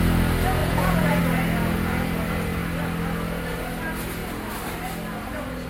Fude St., 金山區和平里 - Walking in a small alley
Walking through the traditional market, Walking in a small alley
Sony PCM D50+ Soundman OKM II